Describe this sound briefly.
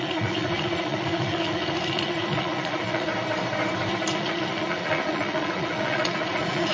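A 1967 WMW BT10/2 drill press running with an M8 countersink cutting a metal plate: a steady motor and spindle hum with one constant tone and the rough noise of the cut.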